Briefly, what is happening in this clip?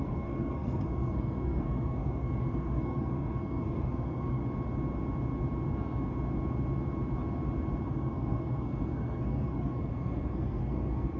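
Cabin noise of a Boeing 737 MAX 8 in flight, heard from a window seat beside its CFM LEAP-1B engine.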